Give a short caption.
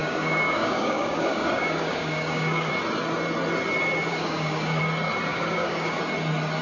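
Royal commercial upright vacuum cleaner running while pushed back and forth over carpet.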